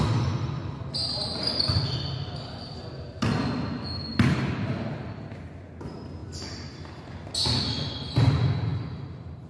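Indoor volleyball being played: the ball is struck several times with sharp smacks, often in pairs about a second apart, ringing in the hall. Between the hits come high squeaks of sneakers on the court floor and players' shouts.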